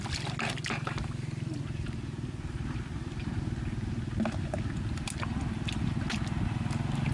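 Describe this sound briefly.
Bare feet splashing and squelching through shallow muddy water, with scattered small splashes and clicks.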